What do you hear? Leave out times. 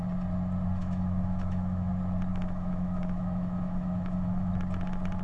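Caterpillar D10T bulldozer's C27 V12 diesel engine running steadily as the dozer travels, heard from inside the cab, with scattered faint clicks over the deep drone.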